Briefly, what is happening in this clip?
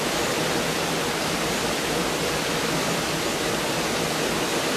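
Steady rushing hiss of a large tropical greenhouse's background noise.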